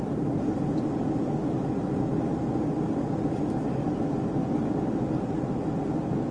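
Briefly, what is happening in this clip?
Steady passenger-jet cabin noise as the airliner descends toward landing: engines and airflow heard through the fuselage as an even, low drone that does not change.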